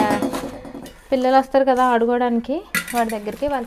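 A woman's voice talking, with a sharp clink of steel kitchenware just before three seconds in.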